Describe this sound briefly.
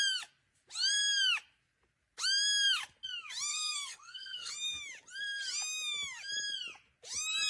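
Two young kittens meowing over and over.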